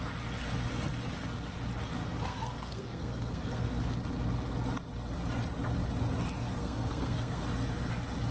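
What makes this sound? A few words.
cooking skillet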